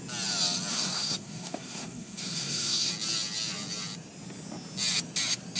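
Electric nail drill (e-file) running with a steady hum, its bit grinding down an acrylic nail in long passes, then in short quick strokes near the end.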